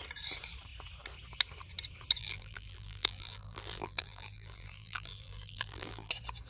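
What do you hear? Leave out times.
Food being eaten close up: scattered crunching, cracking and chewing.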